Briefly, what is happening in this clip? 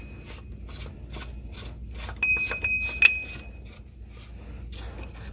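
Metal bolt and hand tool clinking and scraping against a camshaft gear as the gear bolt is fitted and tightened.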